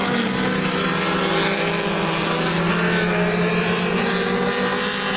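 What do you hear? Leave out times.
Several four-cylinder Super Stock dirt-track race cars running together around the oval, a continuous blend of engines at high revs. Their pitch climbs again and again as cars accelerate out of the turns, several engine notes overlapping at once.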